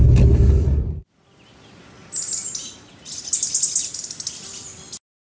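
Car cabin noise, a steady low engine and road rumble, for about the first second, cutting off abruptly. After a short pause, small birds chirp and twitter in high-pitched bursts for about three seconds, with a brief break in the middle.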